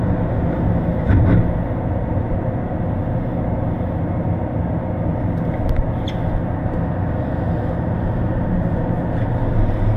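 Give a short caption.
Electric commuter train heard from inside the car: a steady hum with a few sharp clicks while it stands.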